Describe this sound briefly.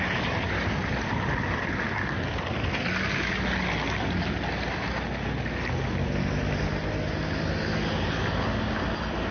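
Road traffic noise: a steady rumble of motor vehicles, swelling several times as cars pass.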